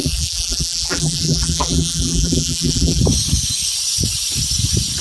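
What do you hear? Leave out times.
Steady high hiss of compressed air escaping from a disconnected air-suspension line at a truck's leveling valve as the airbags deflate.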